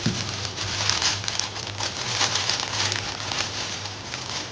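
Plastic mailer bag and bubble-wrap packaging being handled and pulled open by hand: continuous irregular crinkling and crackling of plastic.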